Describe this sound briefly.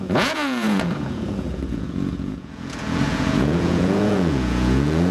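Honda CB1000R's inline-four engine through an SC-Project SC1-R exhaust, blipped in a quick series of sharp revs that rise and fall.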